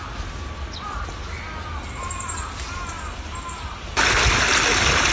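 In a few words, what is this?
water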